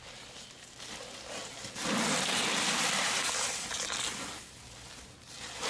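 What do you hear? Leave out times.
Hands squeezing and crumbling a damp paste of cleaning powder mixed with liquid cleaner.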